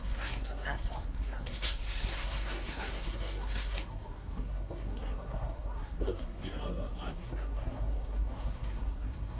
refrath, steinbreche, markplatz, stand fa flem
soundmap: köln/ nrw
mittags auf dem wochenmarkt - stand der familie flem
project: social ambiences/ listen to the people - in & outdoor nearfield recording